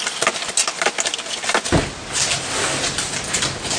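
IKEA SKUBB fabric shoe box with a clear plastic front being handled as a shoe is slipped inside: a quick run of light crackles and clicks over the first two seconds, then softer rustles of fabric and plastic.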